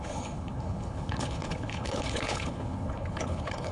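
Water swirling and draining in a vortex from an upper plastic bottle into a lower one through a bottle connector, a 'tornado in a bottle'. It trickles faintly, with a cluster of short gurgles and clicks from about a second in to two and a half seconds in.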